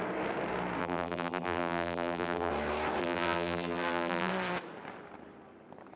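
Two Top Fuel drag boats launching side by side, their supercharged nitromethane-burning V8s at full throttle in a very loud, rasping blast that starts all at once. The engine pitch sags slightly as they run away down the course, then the sound drops sharply about four and a half seconds in and fades.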